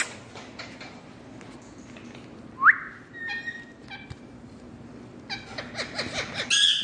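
Indian ringneck parakeets calling: a few short, sharp squawks, then one loud rising screech about two and a half seconds in, and a quick run of chattering calls near the end that ends in a louder squawk.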